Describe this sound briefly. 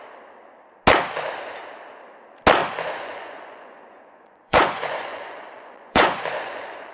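Springfield Armory Hellcat 9mm micro-compact pistol firing.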